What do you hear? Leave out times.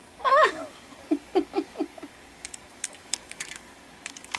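Pekingese puppies whining and squealing as they wrestle.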